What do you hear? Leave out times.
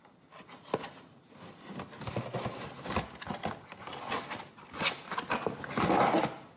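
Stiff paper gift bag being handled and opened.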